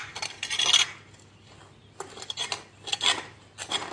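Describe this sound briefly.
Garden hoe scraping and chopping through loose soil and weeds in repeated, irregular strokes.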